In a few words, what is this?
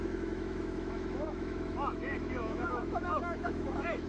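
buggy engine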